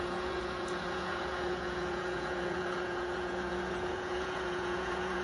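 Roomba i7+ robot vacuum running, a steady motor-and-brush hum with a constant tone, which cuts off suddenly near the end as the robot settles onto its Clean Base dock.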